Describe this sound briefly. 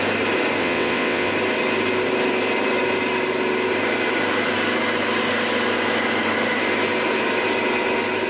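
Drilling machine running steadily, a 4.5 mm cobalt drill bit cutting out old threads in a Hart Parr tractor carburettor part.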